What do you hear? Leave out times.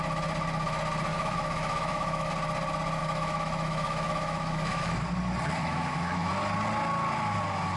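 Folkrace car engine running at idle, heard from inside the stripped cabin.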